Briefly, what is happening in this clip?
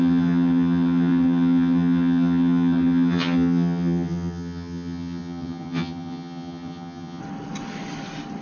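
Instant Vortex Plus air fryer's fan humming steadily with the fryer already switched off.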